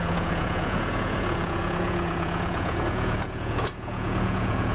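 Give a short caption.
Backhoe loader's diesel engine running steadily while it digs.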